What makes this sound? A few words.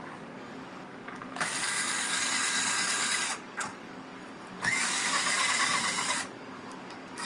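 power drill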